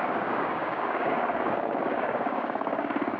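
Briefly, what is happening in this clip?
UH-60 Black Hawk helicopter hovering low over water with a bucket slung beneath it: loud, steady rotor and turbine noise.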